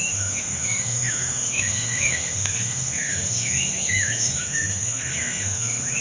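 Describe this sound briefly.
Dawn chorus of many small birds chirping over a steady high insect trill, with a low uneven rumble underneath.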